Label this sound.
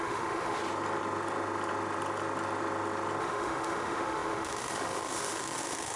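film projector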